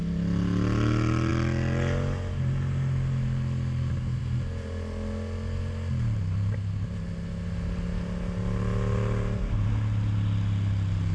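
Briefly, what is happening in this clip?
Yamaha MT-07's parallel-twin engine, fitted with an Akrapovic titanium exhaust, heard from the rider's seat on the move. The engine pitch rises and falls repeatedly as the rider works the throttle and gears through bends.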